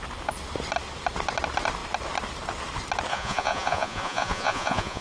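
Footsteps on a rocky dirt path: a string of light, irregular clicks and scuffs.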